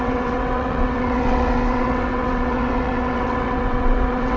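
Small handheld electric fan running steadily: a constant motor hum with a whir of air, blowing on a freshly applied layer of toupee glue to dry it. Two faint handling bumps, about a second in and near the end.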